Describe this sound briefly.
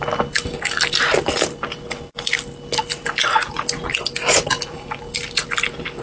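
Close-miked eating: a woman chewing and biting spicy braised fish and enoki mushrooms, with many short, uneven wet mouth clicks and smacks. A faint steady hum runs underneath.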